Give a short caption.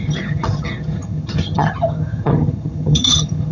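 Someone drinking from a plastic bottle.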